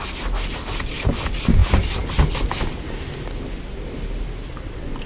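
Cloth rubbing over a smartphone's glass screen in faint wiping strokes, cleaning off dust before a glass screen protector goes on. A few light knocks from handling the phone come around the middle.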